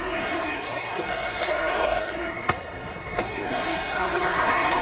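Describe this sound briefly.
Diesel locomotive air horn sounding a steady chord in four long blasts as the stainless-steel Zephyr passenger cars roll past, their wheels clicking over the rail joints.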